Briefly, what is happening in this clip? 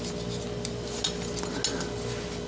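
Hand tools working on a motorcycle engine's breather hardware.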